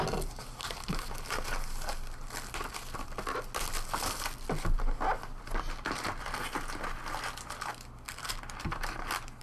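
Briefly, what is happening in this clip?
Trading card packs and their plastic wrapping being torn open and crinkled by hand, an irregular crackling with many small clicks and a few louder tearing bursts.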